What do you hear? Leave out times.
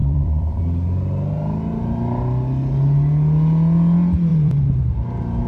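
Ferrari engine heard from inside the cabin, pulling through a gear with its pitch rising steadily.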